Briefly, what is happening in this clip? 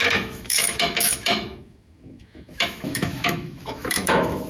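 Socket ratchet clicking in short rapid runs, with pauses between, as spark plugs are turned back into the cylinder head of a Willys CJ-2A's flathead four-cylinder engine.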